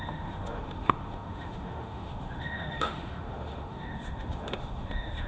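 Outdoor court ambience: a steady low wind rumble with two sharp pops, about half a second in and about two and a half seconds in, of pickleball paddles hitting the ball, and faint distant voices.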